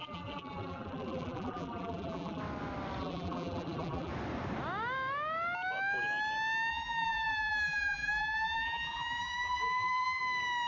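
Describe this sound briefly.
Fire truck siren on a tiller ladder truck.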